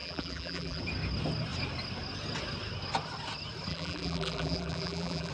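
Steady, high-pitched insect shrilling, like crickets or cicadas in the grassland, with a few short chirps over it.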